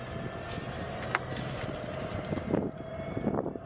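Golf cart driving up a steep hill under load: a steady running hum with a constant whine over tyre noise. A few sharp clicks and rattles from the cart, the loudest just over a second in.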